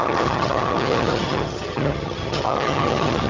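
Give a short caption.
Bowling pins crashing and clattering as a ball strikes the rack.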